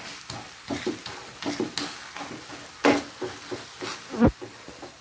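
Wooden spoon stirring and folding a thick psyllium husk halwa in a non-stick frying pan: soft, irregular scrapes and taps, with two sharper knocks of the spoon against the pan in the second half.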